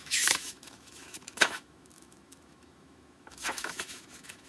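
Paper rustling as a printed booklet is handled and its pages turned, in a few short bursts, with one sharp snap of paper about one and a half seconds in.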